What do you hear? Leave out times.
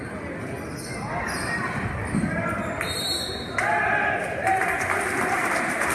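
Basketball game in a gymnasium: a ball dribbled on the hardwood court with sneakers squeaking and a steady hubbub of crowd and player voices in the hall.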